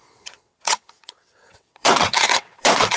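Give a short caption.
12-gauge Rock Island All Gen 12 pump-action shotgun firing birdshot.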